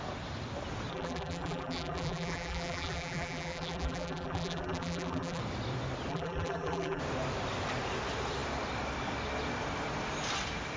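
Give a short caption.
City street traffic ambience: a steady wash of car and bus engines and tyre noise.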